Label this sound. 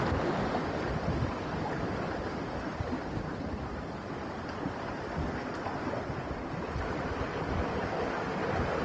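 ocean waves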